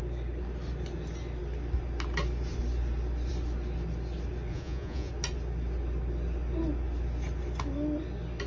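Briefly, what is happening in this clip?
Metal spatula scraping and clicking as soft baked cookies are lifted and set down on a plastic tray.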